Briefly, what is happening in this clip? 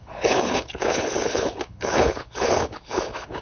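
Close-miked eating: a few long, noisy slurps of Shin Ramyun instant noodles.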